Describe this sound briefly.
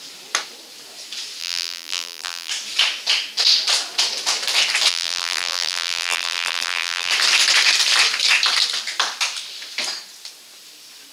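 Theatre audience applauding.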